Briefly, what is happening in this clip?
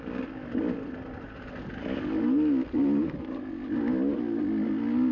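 Dirt bike engine revving up and down with the throttle, its sound breaking off briefly again and again.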